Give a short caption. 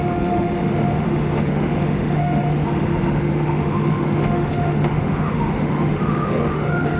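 Steady cabin noise of a Boeing 737-800 taxiing: the jet engines running at low power with a steady hum of several tones over the rumble of the airframe and wheels.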